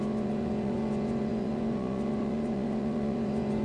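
Tourist bus engine running steadily while driving, a constant hum with light clicks now and then.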